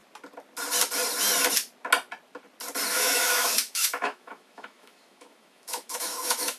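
DeWalt cordless drill boring pilot holes through a door hinge's screw holes into the timber door lining, running in several short bursts, the longest about a second, with pauses between.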